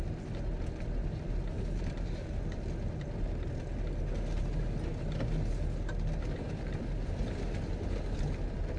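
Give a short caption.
Car driving across a rough grass field, heard from inside the cabin: a steady low rumble of engine and tyres on uneven ground.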